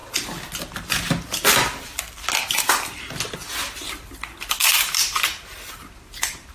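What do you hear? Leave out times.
Cooked lobster shell being cracked and pulled apart by hand: a steady run of crackling clicks.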